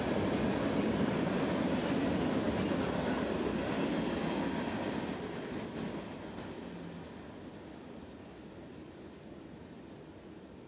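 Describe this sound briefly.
Freight train cars rolling past a street-level grade crossing: a steady rumble and clatter of steel wheels on rail.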